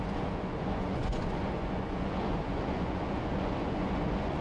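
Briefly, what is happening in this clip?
Cabin road and engine noise of a Suzuki Every kei van cruising on an expressway, a steady rumble and tyre hiss with a few sharp ticks.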